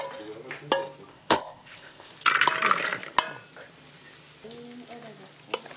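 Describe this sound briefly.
A spatula stirring and tossing shredded vegetables in a hot frying pan.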